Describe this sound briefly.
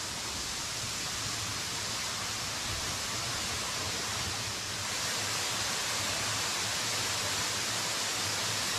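Momoo Falls, a waterfall with a 23-metre drop, giving a steady, dense rush of falling water. The level steps slightly up or down a few times.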